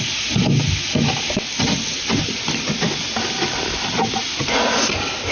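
Plastic toy horse figures being hopped and pushed along an arena floor at a pretend canter: irregular light thuds and scuffing rustle, with hand-handling noise.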